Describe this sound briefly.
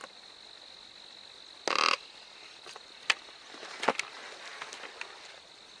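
Handling noise from the hunter moving in a tree stand.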